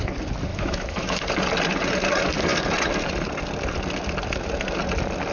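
Mountain bike rolling down a road: a steady rolling noise from the tyres with rapid faint clicking from the bike's drivetrain.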